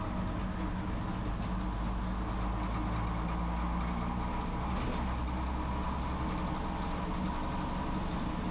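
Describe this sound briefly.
A 1962 Peterbilt's straight-piped Caterpillar diesel engine running steadily as the truck drives along, its exhaust note low and constant.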